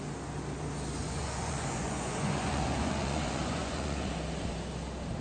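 Street traffic: a motor vehicle passing on the road, its engine rumble and tyre noise swelling to a peak around one and a half to two and a half seconds in and then easing off.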